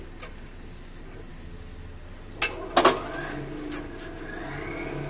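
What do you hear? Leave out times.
Excavator-mounted vibro hammer on a pile.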